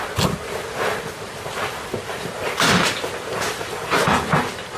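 A few scattered knocks and clicks: a sharp click about half a second in, a louder knock near three seconds, and two lighter clicks a little after four seconds.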